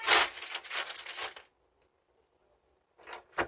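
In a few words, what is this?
handling noise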